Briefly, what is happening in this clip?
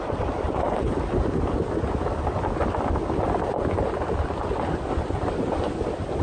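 Ford F-150 pickup driving slowly on a dirt forest road: a steady rumble and hiss of the tyres on the gravel surface and the engine.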